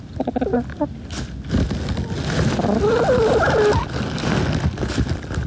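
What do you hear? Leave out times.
Chickens clucking close to the microphone in three bouts.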